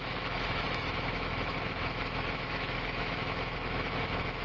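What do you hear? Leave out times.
Engine machinery running steadily.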